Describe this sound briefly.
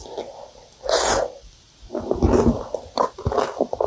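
Close-miked eating of sticky, chewy yakgwa (Korean honey-fried cookie) with ice cream.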